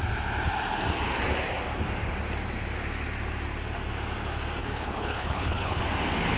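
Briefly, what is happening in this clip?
Small diesel engine of a Kobelco SK024 mini excavator running steadily as the machine moves along the roadside.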